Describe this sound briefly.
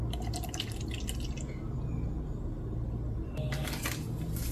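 Small clicks and crinkles of a paper instant-coffee stick and a plastic cup being handled on a counter.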